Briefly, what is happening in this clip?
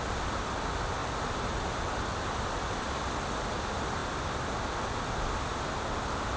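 Steady rush of a small river waterfall, water pouring over a low ledge and running through shallow rapids.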